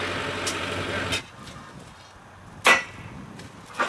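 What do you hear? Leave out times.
Steel hand tools knocking and clinking on rails and track fastenings during track laying.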